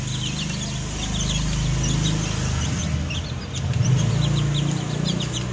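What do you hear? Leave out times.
Young chickens peeping: many short, high cheeps in quick succession throughout, over an uneven low rumble.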